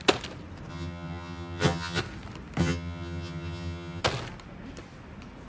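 About five sharp knocks and clatters as packaged toiletries (plastic body-wash bottles, packs of wipes, a small box) are set down on a supermarket checkout conveyor belt, over a steady background hum.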